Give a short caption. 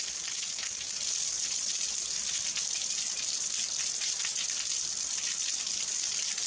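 Steady rain falling, a dense, even hiss of countless drops.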